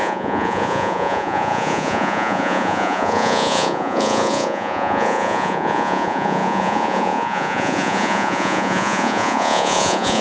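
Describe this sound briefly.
A car doing donuts: its engine revving hard while the tires squeal and skid without a break on the asphalt.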